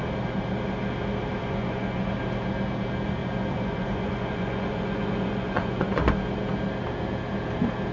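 Small benchtop wood lathe running steadily with a constant motor hum. A few sharp clicks or taps come from the work about five and a half to six seconds in.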